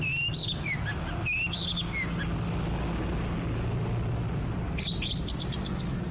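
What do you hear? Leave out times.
Orange-headed thrush (anis merah) singing.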